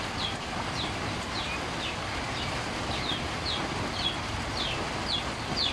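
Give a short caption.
Steady rain falling on dense tropical foliage.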